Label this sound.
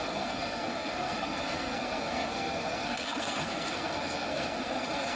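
ambient noise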